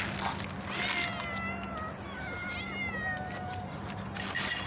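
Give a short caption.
Several hungry cats meowing repeatedly, calls overlapping, begging for food as they are fed.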